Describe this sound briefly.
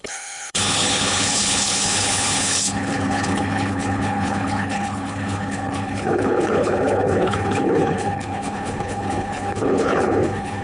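Wood lathe motor running with a steady whine while sandpaper is held to the spinning wooden workpiece.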